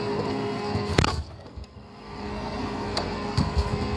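A freezer lid shutting with a sharp knock about a second in, then the freezer's steady hum, muffled as heard from inside the closed freezer, with a few low thuds near the end.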